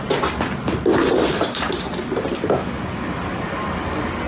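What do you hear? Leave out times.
A cat's paws pattering and thudding on a wooden floor as it dashes across the room, with irregular sharper knocks.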